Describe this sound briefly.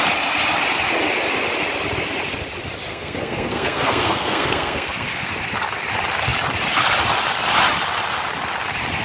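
Small sea waves breaking and washing up a sandy beach, surging several times, with wind buffeting the microphone.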